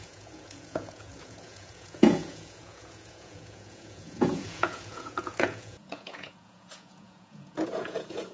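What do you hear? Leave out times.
Whole spices being dry-roasted in a nonstick pan.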